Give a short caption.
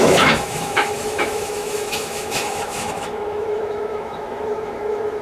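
Motorised floor-rising 120-inch ALR projector screen running on its electric motor, a steady hum as the screen rises out of its case.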